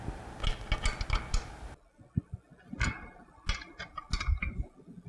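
Sharp, irregular metal clicks from a hand wrench tightening the bolts that join a Bell & Gossett Series 60 pump's motor bracket to its bearing assembly, a few clicks at a time about a third of a second apart.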